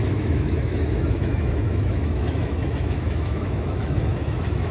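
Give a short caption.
A train rolling past close by: a loud, steady rumble of railcar wheels on the rails.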